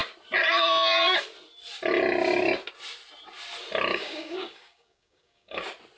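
Pig grunting in the pen: about five separate calls, the longest nearly a second long, with a brief one near the end.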